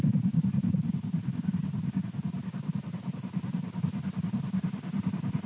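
A steady low hum that flutters rapidly, the 'waffling' sound.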